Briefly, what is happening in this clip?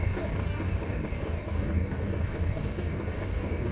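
D12E diesel locomotive engines running with a deep, steady throbbing rumble.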